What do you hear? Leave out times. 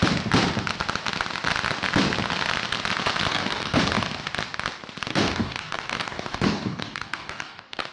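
A long string of firecrackers going off in a dense, rapid crackle.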